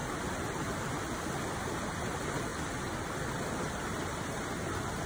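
Steady rush of a shallow, rocky river running white over rapids, with a weir spilling just upstream.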